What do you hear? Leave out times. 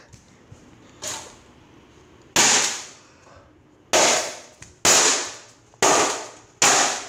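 Hammer smashing a cheap plastic Holmes box fan.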